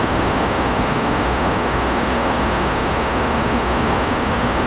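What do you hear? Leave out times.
Cicada singing.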